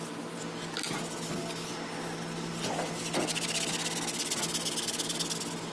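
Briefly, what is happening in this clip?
Foam pad rubbed over carved walnut, wiping on wood finish.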